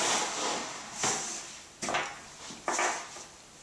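Cloth rustling and brushing over a wooden tabletop as a length of fabric is smoothed and folded double, in a few short swishes about a second apart.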